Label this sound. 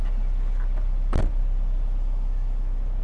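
car hatch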